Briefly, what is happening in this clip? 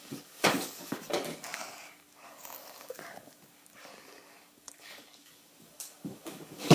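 Children playing at a small table.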